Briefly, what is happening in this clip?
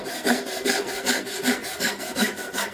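Small crosscut backsaw cutting a hardwood tote blank, likely white oak, with quick, even strokes. The crosscut teeth are being used for a rip cut along the grain to break out waste pieces.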